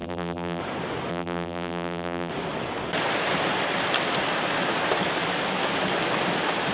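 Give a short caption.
Rushing floodwater and rain.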